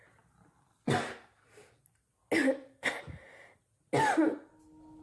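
A person coughing three times, about a second and a half apart, each cough sudden and dying away quickly.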